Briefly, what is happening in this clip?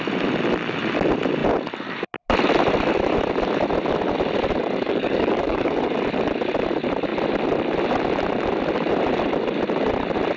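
Steady rush of wind and engine noise in a de Havilland Tiger Moth's open cockpit in flight.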